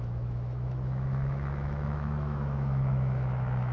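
Nerpa-1010 airboat, a Cummins diesel driving a large air propeller, running at speed: a low, steady drone that swells slightly about three seconds in.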